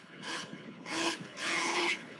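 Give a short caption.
Two-stroke gas engine of a 1/5-scale short course RC truck, very loud, revving up and down as the throttle is worked around the dirt track.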